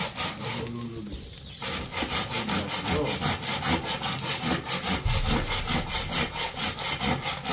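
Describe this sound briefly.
Hand saw cutting through a tree branch with quick back-and-forth strokes.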